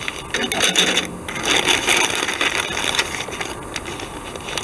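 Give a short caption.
Clear plastic kit bag crinkling in irregular bursts as it is pulled off the plastic parts sprues.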